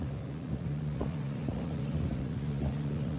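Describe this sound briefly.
Malibu wake boat's inboard engine running at a steady pitch while under way, with wind buffeting the microphone and a few light knocks.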